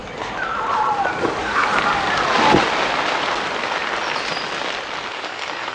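Branches and leaves rustling and crackling as black-handed spider monkeys move through the tree canopy, with a sharp crack about two and a half seconds in. Twice there is a high call that slides down in pitch.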